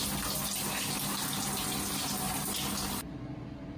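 Shower running, its water falling on a person washing their hair. It cuts off abruptly about three seconds in, leaving a faint low steady hum.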